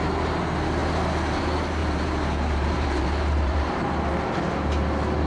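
A truck passing on the road: loud, steady engine drone and road noise.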